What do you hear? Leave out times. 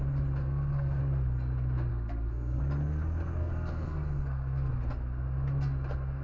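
Off-road vehicle's engine labouring through deep muddy forest ruts, its revs repeatedly rising and falling as the driver works the throttle, with scattered knocks as the vehicle bumps over the ruts.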